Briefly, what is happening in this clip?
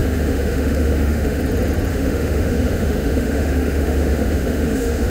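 Steady low hum and rumble, even and unchanging throughout, with no distinct events.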